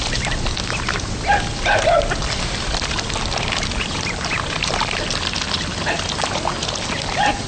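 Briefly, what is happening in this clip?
Domestic ducks dabbling and feeding in shallow muddy water: a dense run of quick wet clicks and splashes from their bills, with a few short quacks now and then.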